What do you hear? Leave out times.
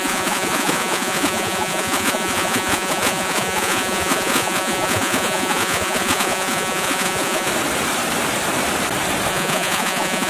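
Water pouring over a small waterfall ledge into churning white water below: a steady rushing that does not change.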